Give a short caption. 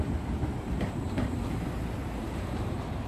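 Modern Škoda low-floor city trams passing on street track in turn, their steel wheels rumbling along the rails with street traffic around.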